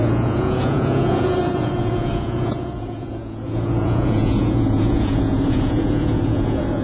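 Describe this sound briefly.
Bus engine heard from inside the passenger saloon.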